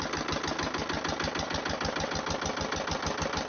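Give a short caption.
Lister LD1 1.5 hp single-cylinder diesel engine running steadily, belt-driving a Tarpen generator, with an even rapid beat of firing strokes.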